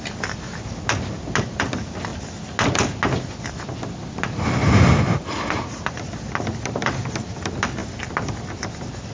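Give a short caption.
Chalk writing on a blackboard: an irregular string of sharp taps and short scratches as letters are written, in a small, reverberant room.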